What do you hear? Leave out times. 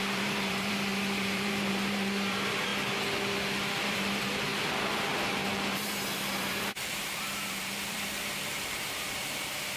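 Fimaksan band sawmill line running: the Fi.100 band saw, log conveyors and hydraulic log carriage.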